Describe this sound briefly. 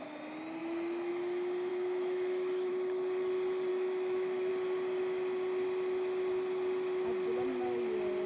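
Countertop electric blender running, beating a liquid mix of oil, milk and sugar until the sugar dissolves.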